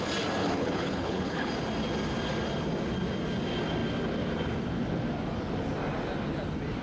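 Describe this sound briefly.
Jet airliner's engines at takeoff power.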